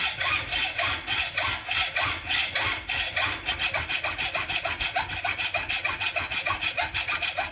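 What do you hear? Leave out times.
Hand hacksaw cutting through a steel bar clamped in a bench vise, with fast, even back-and-forth strokes; the footage is sped up.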